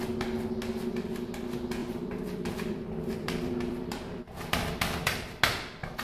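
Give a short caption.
Metal putty knife scraping and tapping along the edge of a granite countertop as dark filler is spread and smoothed: an irregular run of short scrapes and clicks.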